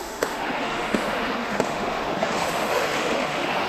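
Shallow river rushing and splashing over rocks: a steady rush of water, with a few faint clicks in the first two seconds.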